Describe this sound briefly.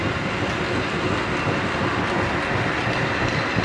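Passenger train coaches rolling along the rails, their wheel noise fading steadily as the train draws away.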